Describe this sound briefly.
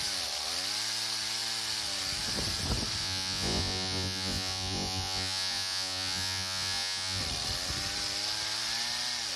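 Chainsaw on an Alaskan chainsaw mill ripping lengthwise through a wide ash log, running at full throttle under heavy load. Its engine pitch keeps sagging and recovering as the cut goes on.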